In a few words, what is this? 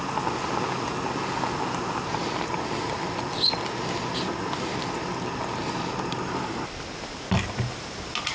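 cooking utensils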